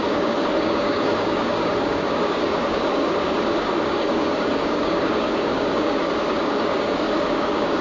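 1952 Bullard Cutmaster 36-inch vertical turret lathe running under power, a steady mechanical hum with a steady whine, as the turret head on the rail power-feeds downward.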